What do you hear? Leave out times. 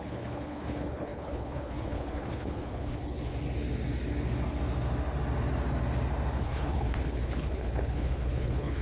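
Outdoor packaged air-conditioning unit running.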